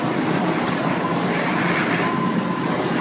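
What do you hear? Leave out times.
Direct-to-garment printer running while it prints a T-shirt.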